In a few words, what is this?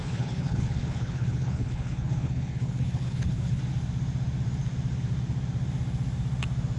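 vehicle engine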